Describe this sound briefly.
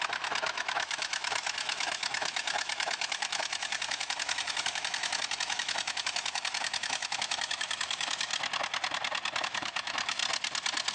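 Mauldin 1500 asphalt paver's engine running steadily with a rapid, even exhaust beat.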